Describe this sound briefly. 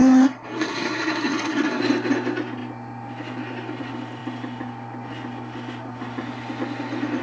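Wood lathe turning an Osage orange blank, a turning tool cutting the spinning wood.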